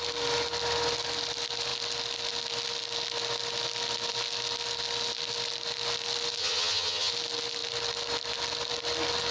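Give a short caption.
Bissell PowerForce upright vacuum running steadily on carpet, a constant motor whine and airflow hiss, with a continuous crunchy crackle as confetti is sucked up through the brush head.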